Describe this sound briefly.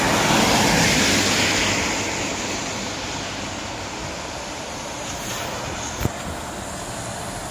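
A car passing on a wet road.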